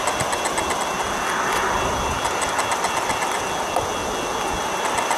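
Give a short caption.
Distant double-stack container freight train rolling along the line, a steady rumble of wheels and rail noise.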